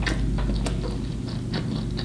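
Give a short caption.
A person chewing a mouthful of bacon cheeseburger with the mouth closed, close to the microphone: soft, irregularly spaced clicks and smacks.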